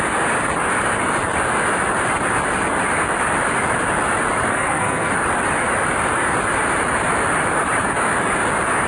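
An audience applauding: dense, steady clapping that runs on without a break.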